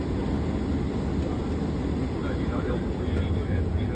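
Steady low drone of an airliner cabin: engine and air-system noise. Faint voices come in over it from about halfway through.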